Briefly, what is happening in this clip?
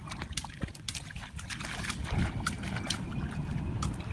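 Water sloshing and splashing as people wade and grope in shallow muddy water.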